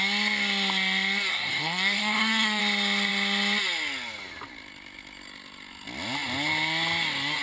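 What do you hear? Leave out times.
Two-stroke petrol chainsaw idling.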